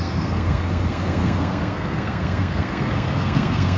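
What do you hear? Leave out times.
Jet engine rumble of an Airbus A320-216 with CFM56-5B turbofans flying over at height.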